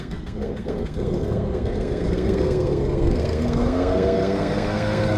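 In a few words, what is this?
leaf blower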